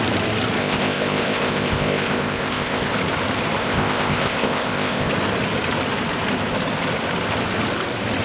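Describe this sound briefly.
Waterfall.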